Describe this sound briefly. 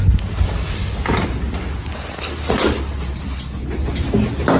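Birch-wood fire crackling faintly in an open fire pit under a grill, with a low steady rumble and a few sharp pops.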